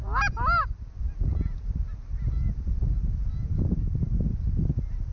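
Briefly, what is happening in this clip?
Goose honks repeating over heavy wind rumble on the microphone.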